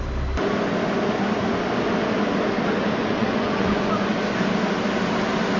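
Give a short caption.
Passenger ropeway (aerial cable car) machinery running at the station: a steady mechanical hum and rumble as the cabin passes through the sheave wheels.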